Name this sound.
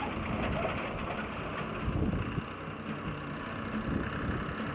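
wind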